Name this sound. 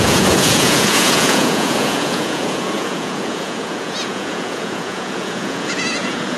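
ocean waves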